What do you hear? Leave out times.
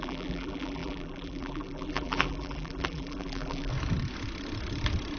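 Bicycle rolling along a dirt path, its tyres running over the ground and the frame and parts rattling with sharp knocks over bumps, the rear hub's freewheel ticking.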